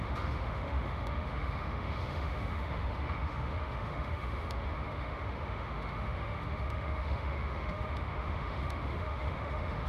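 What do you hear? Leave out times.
Passenger train running at speed, heard from inside the coach as a steady rumble on the rails. Over it.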